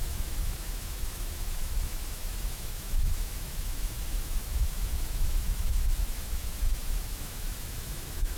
stodby, inside cornfield
inside a cornfield - the silence of the surrounding - some wind moves in the field, birds passing by// notice: no car motor sounds
international sound scapes - social ambiences and topographic field recordings